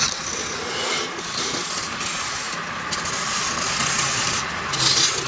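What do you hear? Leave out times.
A wood lathe spins a wooden workpiece while a handheld steel turning tool scrapes and cuts into it, a rough scraping that swells and fades as the tool is pressed in and eased off, over the low hum of the lathe.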